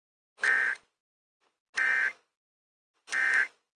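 Emergency Alert System SAME data tones sent three times in short, identical warbling bursts about a second apart: the end-of-message code that closes the weekly test. The bursts come through an FM broadcast with static riding on them.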